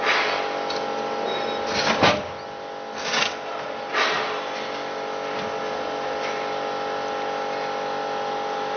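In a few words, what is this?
sawmill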